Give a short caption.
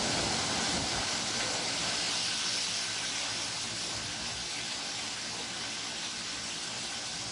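The Giessbach mountain stream's waterfalls rushing and splashing steadily over rock ledges.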